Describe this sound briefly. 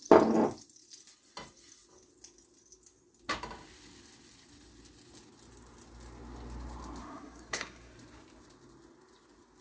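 Chapati cooking in a hot frying pan.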